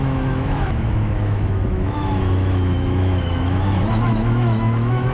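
Yamaha YXZ1000R side-by-side's three-cylinder engine running under load as it drives a dirt trail, the revs easing and picking up again a couple of times.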